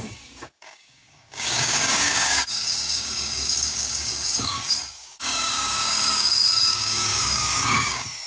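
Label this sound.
electric drill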